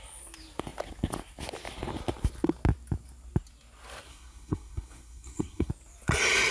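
A run of irregular knocks and thumps, about a dozen of varying strength, starting about half a second in, followed near the end by a short burst of rushing noise.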